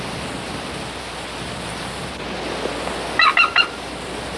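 Steady wind noise over the microphone, broken a little past halfway by a hawk giving three quick, short, high calls.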